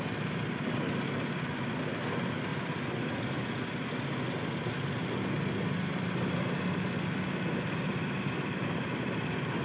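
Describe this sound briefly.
Mini sugarcane juice machine running steadily, its motor turning the rollers that crush the cane and press out the juice.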